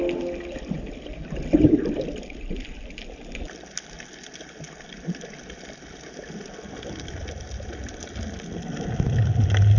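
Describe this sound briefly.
Underwater noise of water moving around the camera, with low rumbling swells and a few sharp knocks.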